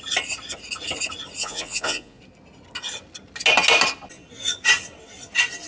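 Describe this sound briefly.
A Danish dough whisk stirring flour into boiled butter and water in a stainless steel saucepan, beating it into thick choux paste.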